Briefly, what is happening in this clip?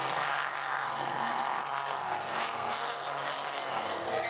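Off-road race truck engine running hard, its pitch rising and falling as the driver revs through the course.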